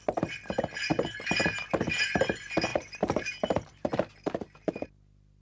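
A horse galloping, a fast run of hoofbeats with a higher-pitched sound over them, cutting off suddenly about four and a half seconds in.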